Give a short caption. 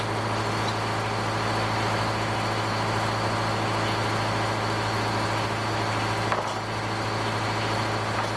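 Antique circular sawmill running without cutting: a steady machine drone as the drive and large circular blade spin free.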